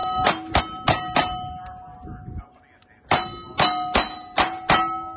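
Ten revolver shots at steel plate targets, fired in two quick strings of five with a pause of about a second and a half between them; each shot is followed by the bright ring of a steel plate being hit.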